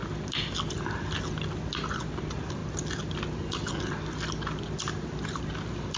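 Close-up eating sounds of boiled crawfish being pulled apart and eaten by mouth: about five sharp, short cracks and smacks of shell and lips, spaced unevenly, with faint chewing between.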